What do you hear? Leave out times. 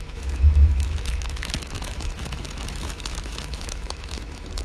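Crinkling and crackling of small plastic bleach-cream sachets being handled, with many scattered clicks.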